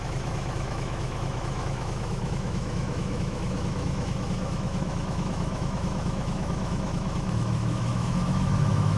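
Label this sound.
engine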